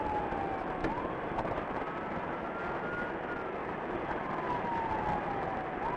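Police patrol car at speed in a pursuit: loud engine, tyre and wind noise inside the cruiser, with the siren wailing, its pitch sliding slowly down, jumping back up about half a second in, then falling slowly again near the end.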